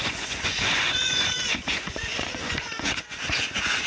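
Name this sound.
crying child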